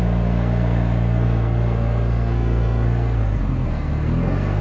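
Motorcycle engine running steadily under way, heard from the rider's helmet; about three and a half seconds in its pitch breaks and shifts up and down as the throttle changes.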